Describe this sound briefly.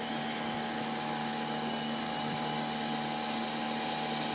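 Small outboard motor running steadily at speed, pushing a small boat along.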